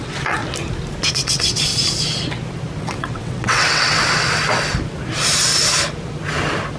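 Light clicks and ticks of a Pelikan M800 fountain pen's screw cap being unscrewed and put down on the desk, followed by three soft breaths.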